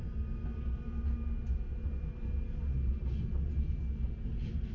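Inside a Bombardier M5000 light-rail tram running along the track: a steady, loud low rumble with faint steady whining tones above it.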